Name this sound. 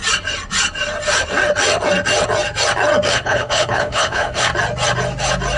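wood rasp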